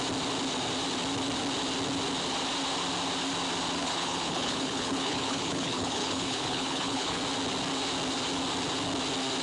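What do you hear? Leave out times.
Harsh noise wall: a loud, dense mass of distorted static that holds steady without pauses, changes or rhythm.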